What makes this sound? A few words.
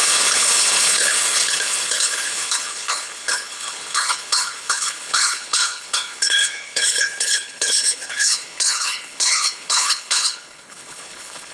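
food sizzling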